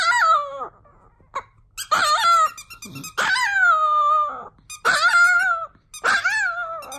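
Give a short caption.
Long-haired Chihuahua howling along with a squeaky toy: many short, high howls, each sliding down in pitch, among quick runs of squeaks from a plush squeaky toy being squeezed.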